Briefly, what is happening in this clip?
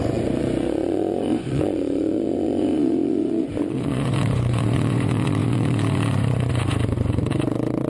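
KTM 690 SMC supermoto's single-cylinder engine heard from a camera mounted on the bike, revving up and falling back over and over as it accelerates and backs off around a track, with a few brief breaks in the sound.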